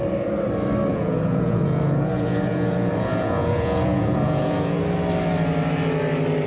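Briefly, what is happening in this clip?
Unlimited-class racing powerboats running flat out, a loud continuous engine drone whose pitch glides and shifts as the boats pass.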